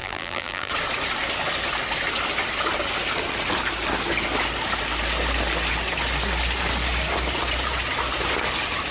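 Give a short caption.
Water trickling steadily, like a small stream.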